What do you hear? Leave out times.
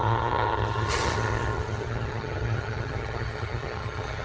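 Union Pacific freight train's diesel locomotives approaching and passing, their low engine rumble growing steadily louder.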